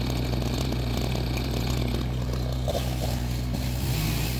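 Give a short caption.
Kubota BX23S tractor-backhoe's diesel engine idling steadily.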